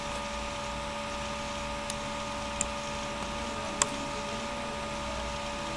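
A few sharp computer mouse clicks, about four spread out, over a steady faint electrical hum with a low rumble.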